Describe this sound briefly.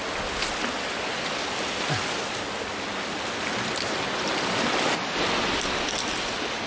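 Sea waves washing steadily against a rocky shore in a calm sea, with wind noise on the microphone.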